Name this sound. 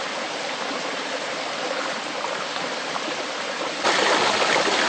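stream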